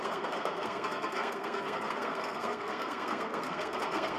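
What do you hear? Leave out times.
A Bolliger & Mabillard wing coaster train running at speed along its steel track, its wheels rumbling with wind rushing past.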